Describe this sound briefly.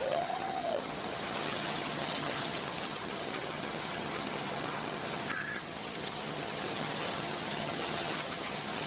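Outdoor nature ambience: a steady rushing noise like running water.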